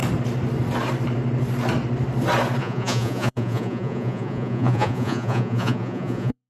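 A spatula stirring and scraping roasted sesame seeds and jaggery syrup in a nonstick frying pan, in a run of irregular short strokes over a steady low hum. The sound cuts out briefly near the end.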